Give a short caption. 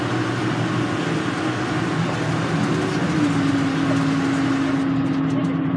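Bus engine and tyre noise heard from inside the cabin at highway speed, a steady drone.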